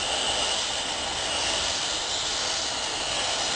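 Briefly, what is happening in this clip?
Foundry furnace burner running: a loud, steady hiss.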